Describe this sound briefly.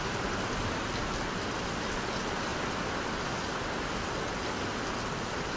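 Steady rain falling, an even hiss with scattered faint drop ticks.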